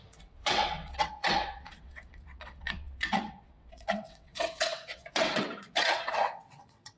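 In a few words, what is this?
metal file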